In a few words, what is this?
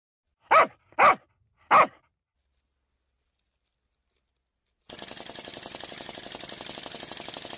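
hot air engine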